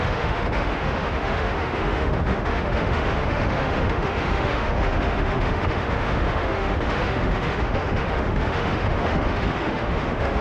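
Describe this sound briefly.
Steady, loud wind noise buffeting an action camera's microphone on a motorcycle ridden at highway speed. The rush of air covers everything evenly, with no engine note or revving standing out.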